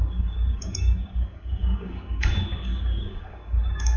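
A handful of separate computer keyboard keystrokes and mouse clicks, the sharpest about two seconds in, over a low steady hum.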